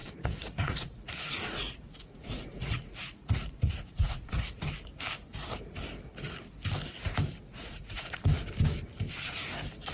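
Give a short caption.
Spatula mixing powdered sugar into softened butter in a glass bowl.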